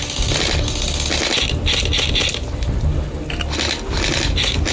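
Dry brambles, bracken and twigs crackling and snapping in quick clustered runs as someone pushes through dense undergrowth, with a low rumble of handling and wind underneath.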